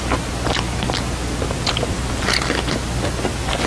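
A person chewing a mouthful of a small bread-roll sandwich close to the microphone: soft, scattered brief clicks and crunches of the mouth and bread, a little busier about two and a half seconds in.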